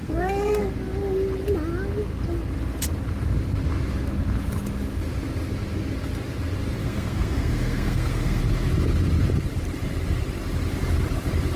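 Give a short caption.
Steady low rumble of a safari vehicle driving along a forest track, engine and road noise.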